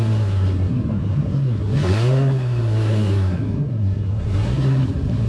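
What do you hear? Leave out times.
Supercharged Hellcrate Hemi V8 of a 1955 Plymouth Savoy drag car, heard from inside the cabin.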